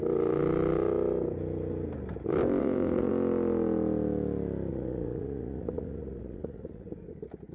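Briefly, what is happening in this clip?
Triumph Thruxton RS 1200 cc parallel-twin engine through a Weslake exhaust, heard while riding. It winds down on a closed throttle to a quieter overrun.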